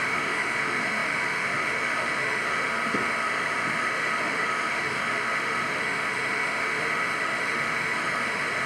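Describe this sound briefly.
A steady, unchanging buzzing drone with a fixed high whine in it and no distinct events.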